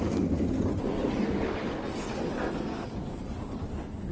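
Plastic fishing kayak hull dragged over rough concrete: a continuous scraping rumble.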